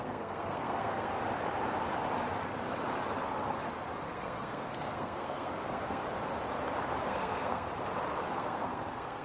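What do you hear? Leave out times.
A pair of distant EMD G22U diesel-electric locomotives approaching.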